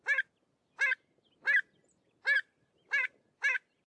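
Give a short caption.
Pied avocet calling: short, sharp notes repeated over and over in quick groups of two to four, with brief pauses between groups.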